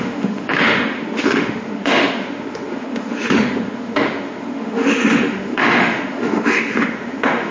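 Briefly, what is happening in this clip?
Metal slotted weights and a weight hanger being handled on a wooden table: about ten sharp metallic clinks and knocks at irregular intervals, each ringing briefly.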